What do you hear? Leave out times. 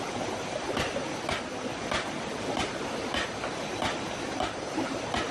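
Large knife chopping bamboo against a wooden log.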